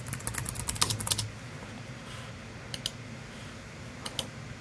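Typing on a computer keyboard: a quick run of keystrokes over about the first second and a half as a search phrase is typed, then two short pairs of clicks around three and four seconds in.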